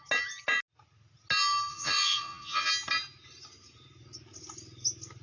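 About seven sharp metallic clangs that ring briefly, three in quick succession near the start and four more between about one and a half and three seconds in. After them a low steady hum sets in, with faint budgerigar chirps above it.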